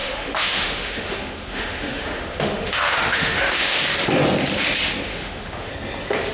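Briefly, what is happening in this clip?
A run of irregular thumps and knocks, with some indistinct voices, echoing in a large room.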